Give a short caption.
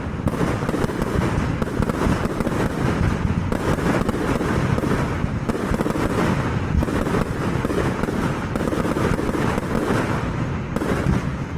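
Fireworks display: aerial shells launching and bursting in a dense, continuous barrage of rapid bangs.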